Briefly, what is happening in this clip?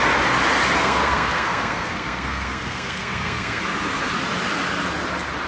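Cars passing on a city street.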